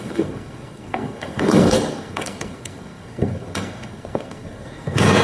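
Steel roller chain of a go-kart being handled: scattered metallic clicks and rattles of the links as fingers pry the spring clip off the master link to unlink the chain, louder near the end.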